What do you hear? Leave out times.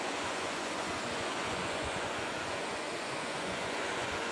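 Clicks and knocks as a plug is pushed into a wall outlet and the cord is handled.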